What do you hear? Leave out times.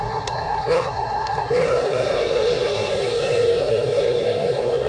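Small electric motors of RC construction models whining.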